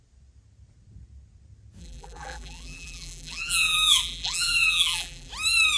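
Domestic cat meowing four times from about halfway in, each meow rising then falling in pitch, the last three loud. A low rumble runs underneath from about two seconds in.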